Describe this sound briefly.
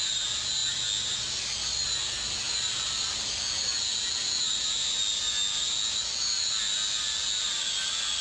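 A motor or power tool running steadily, a high whine that slowly wavers in pitch over a low hum.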